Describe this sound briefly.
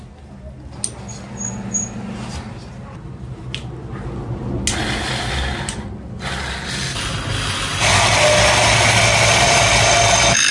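Homemade electric drill driven by a Toyota power-steering motor: a few quiet clicks of handling.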